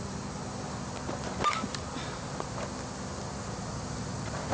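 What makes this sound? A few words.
softball bat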